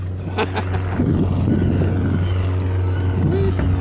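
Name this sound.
wind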